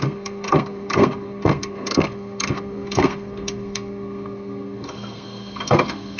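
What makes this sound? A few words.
ratchet wrench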